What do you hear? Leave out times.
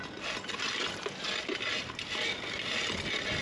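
Metal shovel scraping through and tipping charcoal embers around a cast iron camp oven: coals crunching and clinking.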